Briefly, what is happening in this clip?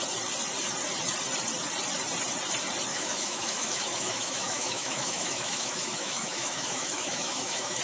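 Heavy storm rain pouring down in a steady, even hiss.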